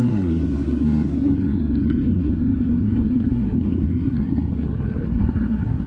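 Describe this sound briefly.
ATV engine running steadily under throttle while riding off-road.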